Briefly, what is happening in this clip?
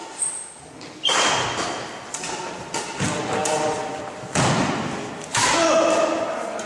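Badminton rackets striking a shuttlecock during doubles play, a series of sharp hits echoing around a large sports hall, with players' voices between them.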